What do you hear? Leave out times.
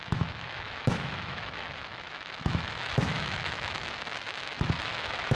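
Jorgé aerial fireworks bursting.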